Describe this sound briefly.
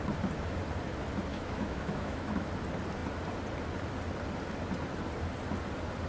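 Steady rain falling.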